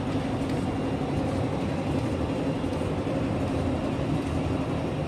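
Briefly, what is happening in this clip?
Automatic pocket-tissue production and packing machine running: a steady mechanical clatter with fine rapid clicking.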